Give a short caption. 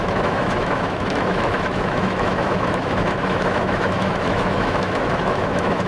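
Heavy rain falling on a car's windscreen, heard from inside the car.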